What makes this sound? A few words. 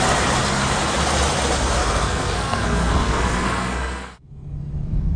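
road traffic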